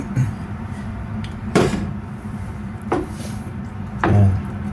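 Wooden spatula stirring chunks of meat in liquid in a non-stick frying pan, scraping and knocking against the pan in a few sharp strokes, the loudest just under two seconds in. A steady low hum runs underneath.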